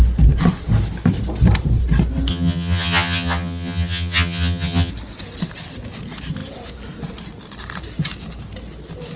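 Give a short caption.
Origami paper rustling and crinkling as it is folded and creased by hand, with soft bumps against the tabletop.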